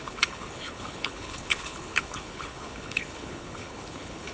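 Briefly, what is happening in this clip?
Close-up eating sounds of people biting and chewing roasted pig leg by hand, an irregular run of sharp crunches and clicks.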